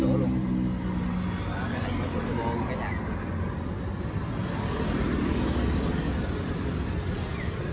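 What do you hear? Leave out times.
Turbocharged diesel engine of a Kubota L1-33 tractor running steadily, heard close up at the open engine bay.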